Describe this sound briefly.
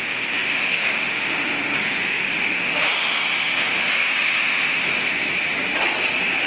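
Factory noise of hydraulic riveting machines at work on steel frame parts: a loud, steady machine noise with a few sharp knocks.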